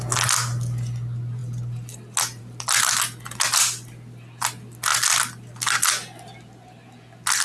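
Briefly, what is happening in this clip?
A 3x3 speed cube being turned fast in quick bursts of clacking turns.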